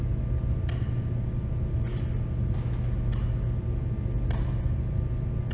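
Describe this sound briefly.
A bean bag repeatedly tossed up and caught on a table tennis paddle.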